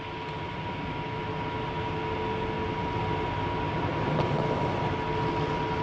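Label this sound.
skateboard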